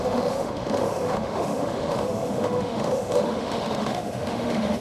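Benchtop drill press running, its bit boring steadily down into a small block of wood and throwing out chips.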